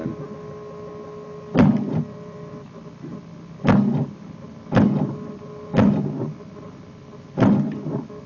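Radio-controlled model tank firing its main gun five times, each a sharp bang with a short tail, the middle three about a second apart, over a faint steady hum.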